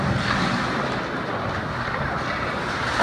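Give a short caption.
Ice rink ambience during a youth hockey game.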